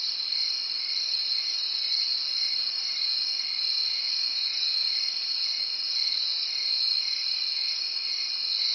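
Crickets chirring in a steady, high-pitched chorus.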